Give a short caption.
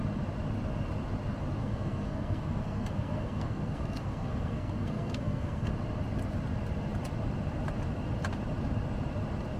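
A car's engine running steadily at idle, heard from inside the cabin, with a few faint light clicks.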